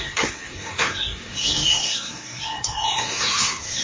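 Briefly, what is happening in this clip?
Eating sounds: rice being mixed and squeezed by hand on china plates, and chewing.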